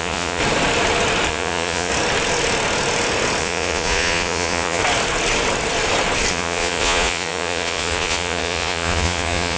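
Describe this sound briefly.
City bicycle being ridden: steady tyre and road noise with light rattling and a steady hum underneath.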